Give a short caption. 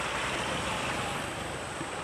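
Heavy diesel cargo trucks passing one after another on a highway, engines running, the sound swelling as each goes by. One engine note drops in pitch as it passes.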